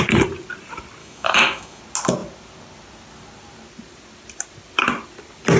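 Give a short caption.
Scattered clicks and knocks of a toothpaste tube and electric toothbrush being handled at a sink.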